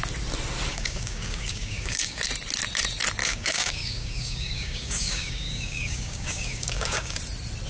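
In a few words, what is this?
outdoor ambience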